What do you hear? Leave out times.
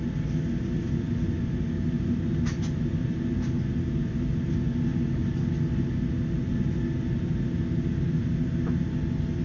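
Steady low rumble inside the cabin of a Boeing 787-9 on the ground, with faint steady tones and a few faint clicks.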